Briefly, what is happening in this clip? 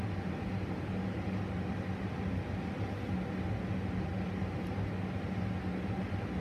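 Biological safety cabinet's blower fan running, a steady low hum.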